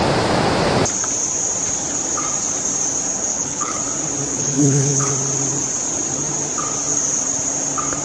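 A steady, high-pitched insect drone of rainforest insects that starts abruptly about a second in. Faint short chirps repeat every second or so beneath it.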